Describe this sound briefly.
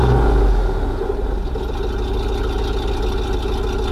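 Chevrolet Avalanche's 5.3 L Vortec V8 revving hard in repeated bursts while the rear wheel spins in deep snow.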